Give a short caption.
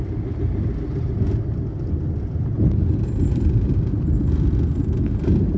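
Steady low rumble of engine and road noise heard from inside a moving car.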